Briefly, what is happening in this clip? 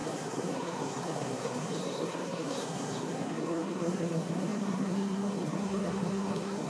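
Tokyu 8500 series electric train standing at the platform.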